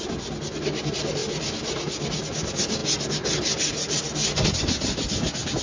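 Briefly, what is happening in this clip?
A hand rubs a small pad back and forth over a wooden tabletop and side panel, a fast, dense scratchy scrubbing.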